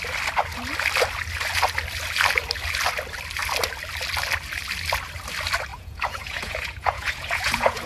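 Repeated splashing of shallow pond water as a hand scoops and throws it toward a fishing net held in the water, short irregular splashes about two to three a second.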